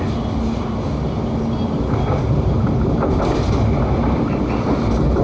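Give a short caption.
Class 710 electric multiple unit running along the line, heard from inside the carriage: a steady rumble with a constant hum.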